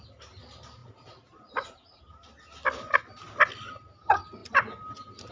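Green junglefowl giving short, sharp calls, about six of them spaced irregularly from about one and a half seconds in.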